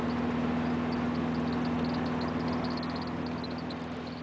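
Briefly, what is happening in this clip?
VW Super Beetle rat rod's engine running under way, heard from inside the car with road and wind noise.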